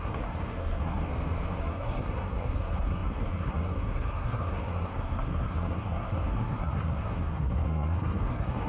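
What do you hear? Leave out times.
Diesel engines of John Deere 9330 four-wheel-drive tractors running steadily as they pull earth scrapers across a field.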